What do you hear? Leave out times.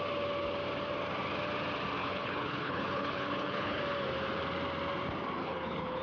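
Toyota Land Cruiser pickup's engine held at high revs under heavy load in deep mud, a steady, high-pitched drone that wavers slightly in pitch.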